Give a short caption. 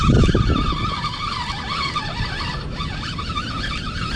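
Spinning reel being cranked to wind in line with a fish on, its gears giving a whirr that wavers up and down with each turn of the handle.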